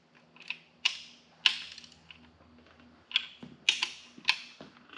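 Click-type torque wrench on main bearing cap bolts, set to 90 ft-lb, giving a series of sharp clicks as it breaks over at the set torque. The loudest clicks come in pairs about half a second apart, the 'double click' used to confirm the bolt is at spec.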